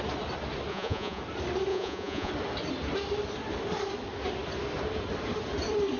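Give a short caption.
A long freight train of covered hopper wagons rolling past: a continuous rumble, with the wheels clicking over rail joints again and again. A faint wavering tone runs under it throughout.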